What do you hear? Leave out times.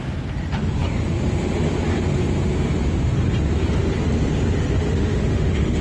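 Diesel construction machinery running on a roadworks site.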